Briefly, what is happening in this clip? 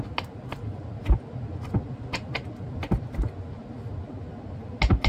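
Kitchen knife chopping cucumber on a wooden cutting board.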